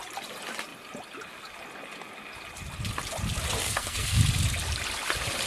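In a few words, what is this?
pouring water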